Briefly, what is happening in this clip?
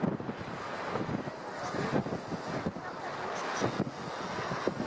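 Wind buffeting the camera's microphone: a steady rushing noise broken by frequent, irregular knocks.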